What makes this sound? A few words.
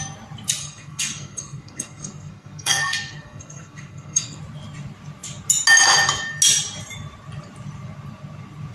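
cutlery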